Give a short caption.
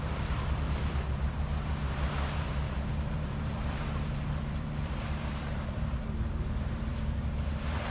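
Steady low engine hum and road noise heard from inside a moving road vehicle.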